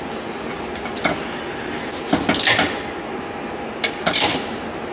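Hand socket ratchet clicking and metal clinking in three short bursts as a bolt is run in and tightened.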